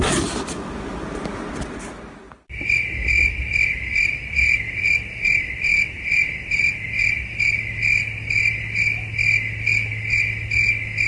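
Cardboard box rustling briefly at the start. About two and a half seconds in, a steady high-pitched chirp begins, repeating evenly about twice a second over a faint low hum.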